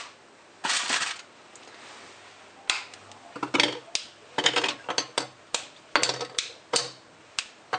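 Squares of a dark chocolate bar being snapped off and dropped into a bowl set over a pot: a short rustle about a second in, then a quick run of sharp snaps and clicks from about three seconds in.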